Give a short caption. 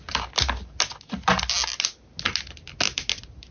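Clear plastic sleeve crinkling and rustling as a cardboard-backed photo pack is slid into it and handled, with scattered taps of cardboard.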